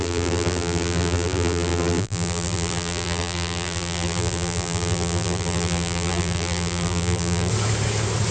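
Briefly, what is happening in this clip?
Boat engine running steadily, with a low hum over water and wind noise.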